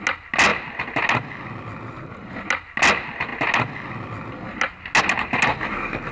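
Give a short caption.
Skateboard rolling on asphalt with dozens of sharp clacks as the board pops, lands and hits a low wooden pallet grind box, its trucks grinding along the wood.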